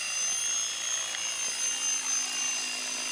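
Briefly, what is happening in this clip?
Thunder Tiger E-Raptor E550 electric RC helicopter in flight: a high whine of several tones from the motor and rotor head, sweeping up and down in pitch and swelling louder as it manoeuvres and passes.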